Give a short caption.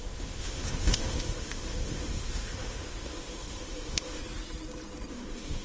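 Mountain bike riding over a dirt trail: the frame and parts rattle, with several sharp clicks and knocks.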